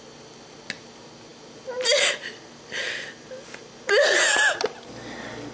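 A woman sobbing: a short whimpering cry about two seconds in, a gasping breath, then a louder wailing cry that falls in pitch about four seconds in.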